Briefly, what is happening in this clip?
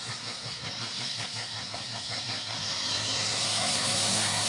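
Turbocharged diesel engine of an International Harvester 1466 Turbo pulling tractor running with a high turbo whine.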